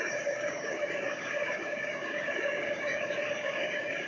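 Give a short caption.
Industrial belt conveyor running: the belt and its idler rollers make a steady whirring rumble with a constant hum through it, slowly fading a little.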